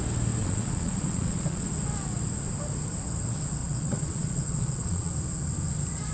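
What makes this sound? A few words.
insects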